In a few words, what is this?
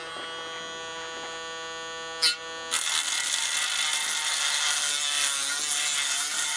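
rotary tool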